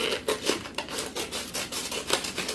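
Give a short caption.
Scissors cutting through a sheet of paper folded into several layers.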